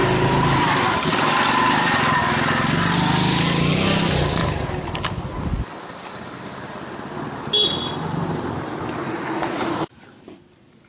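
A vehicle's engine running as it drives off, loud for about six seconds and then quieter. A short sharp click comes about seven and a half seconds in, and the sound cuts off abruptly about nine and a half seconds in.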